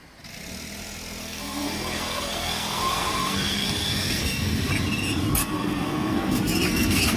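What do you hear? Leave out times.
Electric low-floor tram pulling away and passing close by.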